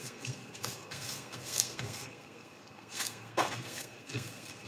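Dried beancurd sheet and baking paper rustling and crinkling under hands that fold and press the sheet flat, in a string of brief crackles.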